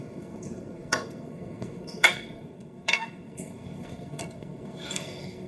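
Metal serving tongs clinking against a frying pan and a china plate as cabbage and corned beef is served out: three sharp clinks about a second apart, the middle one loudest, then a softer scrape near the end.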